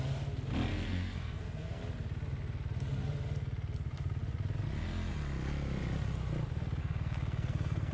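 Dirt bike engine running at low revs with fast, even firing pulses, getting a little louder near the end as the bike comes up close.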